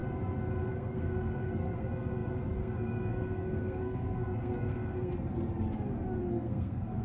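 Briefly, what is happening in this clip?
John Deere S660 combine running, heard from inside the cab: a steady machine hum with a low rumble and several whining tones.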